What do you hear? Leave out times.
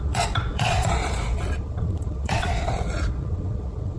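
Metal spoon scraping and clinking against a stainless steel saucepan as thick hot guava jam is spooned into glass jars.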